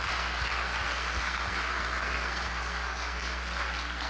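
Congregation applauding, a steady patter of many hands clapping.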